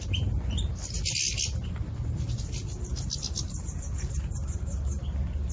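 European goldfinches twittering faintly with short high chirps. A louder burst comes about a second in, and a quick run of chirps follows in the second half.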